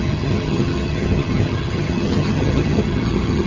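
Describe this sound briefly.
Loaded freight train of rock-filled gondola cars rolling past at speed: a steady rumble and clatter of wheels over the rail joints.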